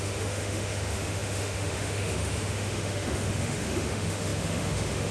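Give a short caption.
Steady rush of splashing water over a low, constant hum, the sound of a fish tank's pump and filter water running continuously.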